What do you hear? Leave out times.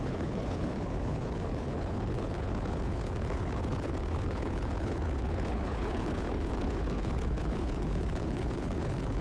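Space Shuttle Atlantis launching.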